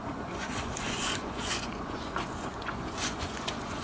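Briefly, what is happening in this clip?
Metal knife and fork cutting a slice of ham and scraping against a paper-pulp food tray: a scatter of soft, irregular clicks and scrapes.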